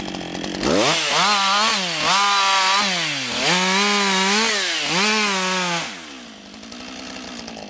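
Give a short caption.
Husqvarna 562 XP two-stroke chainsaw with an 18-inch bar cutting branches off a felled tree: the engine revs up and drops back again and again as each limb is cut. It settles into a few steadier, lower spells between cuts.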